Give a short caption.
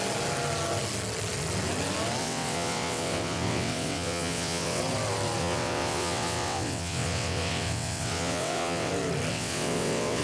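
Several demolition derby cars' engines revving hard up and down at once, overlapping rises and falls in pitch over a constant mechanical din.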